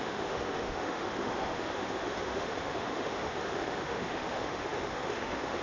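Small, shallow river flowing over rocks: a steady, even rush of running water.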